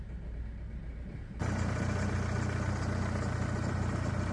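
Renault Kangoo's 1.5 dCi K9K diesel engine idling, heard muffled from inside the cabin, then much louder and closer from the open engine bay about a second in. It carries an abnormal noise that is put down to the cambelt (timing belt). The sound cuts off suddenly near the end.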